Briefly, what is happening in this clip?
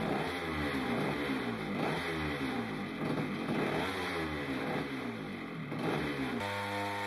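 McCulloch MC49 80cc two-stroke kart engine running on an inertial dyno.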